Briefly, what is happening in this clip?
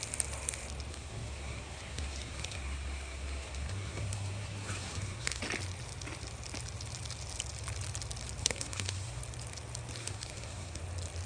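Outdoor ambience during a light snowfall: a low steady rumble with scattered faint ticks and crackles.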